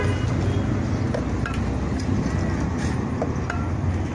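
Wooden stick churning aloe vera juice in a steel mug, with a few short metallic clinks, over steady street traffic noise.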